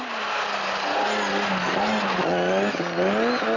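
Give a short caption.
Rally cars driven hard one after another, their engines revving and rising and falling in pitch through gear changes and on and off the throttle, quieter for a moment between cars.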